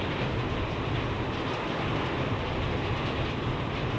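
Heavy thunderstorm rain and high wind: a loud, steady rush of noise with a deep rumble underneath.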